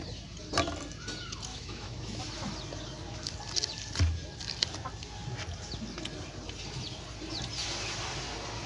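Chickens clucking faintly in the background, with a few light clicks and taps.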